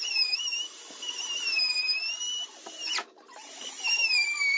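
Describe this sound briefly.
Cordless quarter-inch router running and cutting into the wall's panel framing, its whine dipping in pitch and recovering again and again as the bit takes load. Spells of this alternate with a lower, steadier whine.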